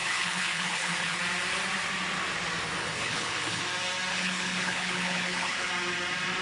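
Minimoto pocket bikes' small two-stroke engines buzzing at high revs as the bikes lap, the pitch rising and falling with the throttle.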